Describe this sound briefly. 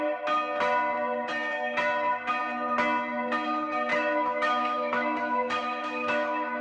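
Two church bells rung by hand, heard close up inside the belfry.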